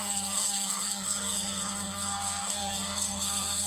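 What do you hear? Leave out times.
Small electric drill running steadily with a whir, its bit grinding down into a glued eMMC chip.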